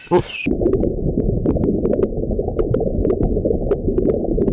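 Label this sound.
pig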